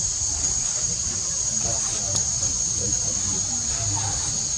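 Steady high-pitched drone of insects in the forest, holding one pitch without a break, over a low background rumble.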